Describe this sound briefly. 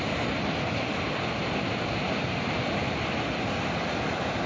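Canal water pouring over a low drop in a brick-lined channel and churning into white water: a steady, unbroken rushing.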